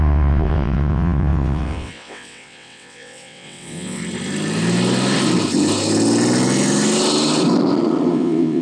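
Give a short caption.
BMW M340i's turbocharged 3.0-litre straight-six, Stage 2 tuned and fitted with a DO88 carbon-fibre intake, accelerating hard.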